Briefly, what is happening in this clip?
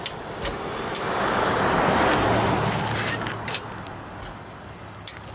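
Sharp metal clicks from a high-lift jack, one at a time at irregular intervals, as its handle is pumped to raise the gate's pull rod.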